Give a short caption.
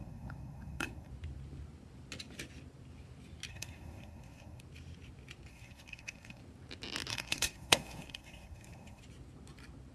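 Sporadic light clicks and taps of stacked plastic macaron-shaped markers being handled and dabbed onto white slime, with a few short scratchy rustles.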